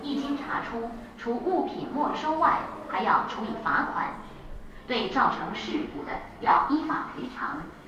P.A. system in a bus station in Shangdi-La, Deqen, Yunnan, China.
10 February 2017, ~15:00